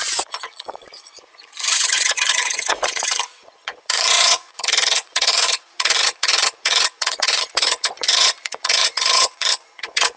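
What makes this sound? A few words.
hand tools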